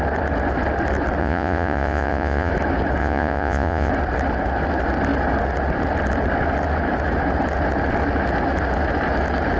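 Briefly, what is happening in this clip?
Mountain bike tyres rolling over a gravel path, a steady rushing noise, with wind rumbling on the microphone.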